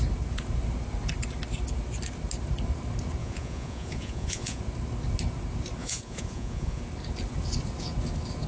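Small plastic-and-metal parts of a Mac Plus 800K floppy drive's eject gear module clicking and scraping as they are fitted back together by hand, with one sharp click about five and a half seconds in.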